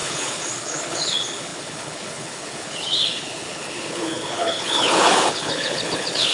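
Songbirds chirping and singing, with a thin, high, steady trill running through the second half. A brief soft whoosh of noise about five seconds in is the loudest sound.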